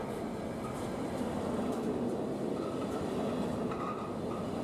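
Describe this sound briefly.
A GB Railfreight Class 66 diesel locomotive.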